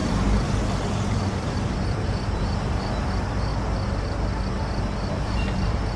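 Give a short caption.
Night ambience: crickets chirping in a steady, even pulse over a low, steady rumble of distant traffic.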